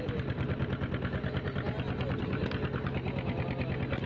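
Fishing boat's inboard engine running steadily with a fast, even chugging beat.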